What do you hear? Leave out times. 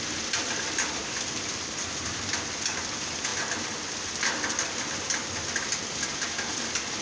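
Hail and rain pelting a flagstone patio and hedge.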